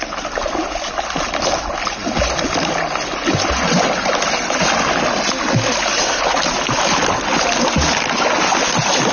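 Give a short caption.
Water splashing continuously as a person lying on a raft of plastic bottles paddles with his arms and kicks his legs.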